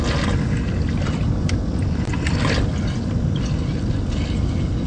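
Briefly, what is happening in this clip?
Steady low rumble of water moving along the hull of a pedal-driven Hobie Pro Angler 14 fishing kayak underway, with faint scattered splashes and ticks.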